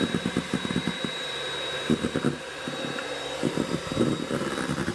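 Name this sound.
hand mixer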